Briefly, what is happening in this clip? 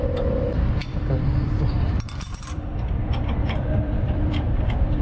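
Metal tools clinking and ticking against the nuts and bolts of a roller coaster car's undercarriage, many sharp ticks throughout.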